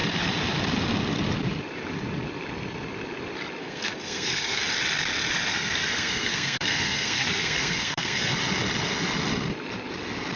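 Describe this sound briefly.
Wood lathe running while a gouge cuts across the face of a spinning ash bowl blank.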